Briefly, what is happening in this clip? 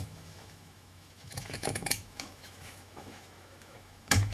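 Scissors snipping through fabric in short, irregular cuts, mixed with the rustle of cloth and paper being handled.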